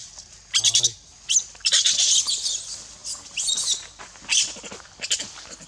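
Young macaques screaming: repeated short, very high-pitched squeals in quick bursts, with a lower wavering call about half a second in.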